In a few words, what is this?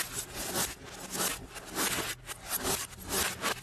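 keyboard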